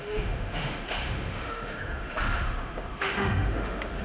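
Scattered knocks and bumps of people moving about a press-conference table, the loudest a sharp knock about two and a half seconds in, with another cluster of knocks shortly before the end.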